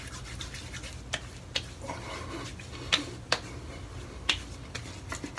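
Hands patting and slapping aftershave splash onto the face. There are several sharp slaps, the loudest a little past the middle and a few lighter ones near the end, with faint rubbing of wet skin between them.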